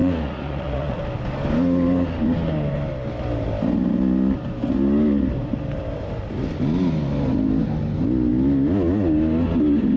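Dirt bike engine under the rider, its pitch rising and falling over and over as the throttle is worked along a rough, twisting trail.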